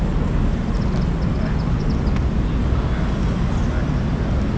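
Steady low outdoor rumble, with a few faint, short high chirps about a half to two seconds in.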